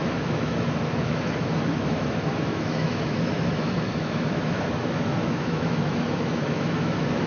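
Steady hum and rush of air conditioning running in a small showroom, with a low drone underneath.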